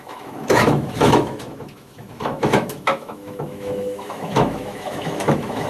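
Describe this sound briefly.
Indesit IWC6165 washing machine early in its cycle: water sloshing and laundry knocking in the turning drum over a steady machine hum.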